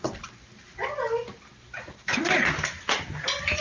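A crawling baby's short high-pitched babbling call about a second in and another near the end, with light taps of hands on a hardwood floor.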